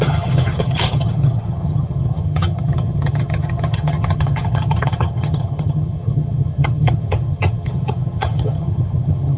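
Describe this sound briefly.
Irregular small clicks and taps of a screwdriver and screws against a laptop's plastic bottom cover as the cover screws are driven back in, over a steady low hum.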